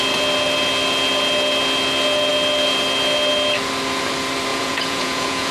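Flying Bear P902 3D printer humming steadily, with a thin high whine that cuts off about three and a half seconds in, leaving a lower steady hum; a couple of faint clicks.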